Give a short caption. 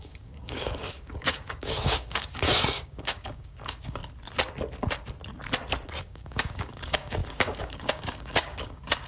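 Close-miked chewing of enoki mushrooms in thick red sauce: wet mouth sounds with many small crunches and clicks.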